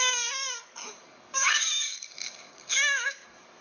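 Baby crying in three short, high, wavering wails about a second apart. It is fussy crying that the mother calls 'dengo', fussing for attention.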